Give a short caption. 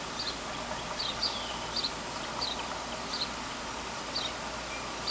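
A small songbird chirping.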